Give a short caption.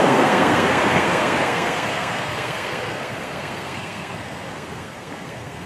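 Surf breaking on a shingle beach.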